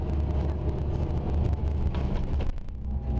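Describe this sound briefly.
Scania OmniCity single-deck bus's engine and drivetrain running as the bus drives along, heard from inside the passenger saloon.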